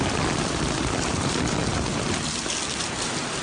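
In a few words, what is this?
rain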